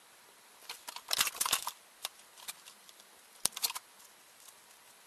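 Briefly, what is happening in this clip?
Scissors cutting cork gasket sheet: irregular sharp snips with short crunchy cuts through the cork.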